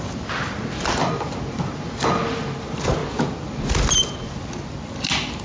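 Light taps and clicks, five or so, spaced about a second apart, as a female canary moves about the cage and onto her nest. There is a brief high note about four seconds in.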